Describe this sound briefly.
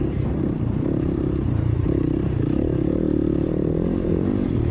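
Dirt bike engine being ridden, its revs rising and falling over and over with the throttle.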